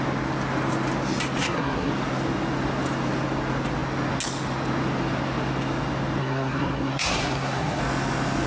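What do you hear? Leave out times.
Steady low hum over a constant hiss, broken by scattered sharp clicks.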